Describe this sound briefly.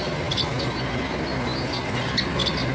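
Aviary of long-tailed finches calling: many short, sharp chirps scattered throughout.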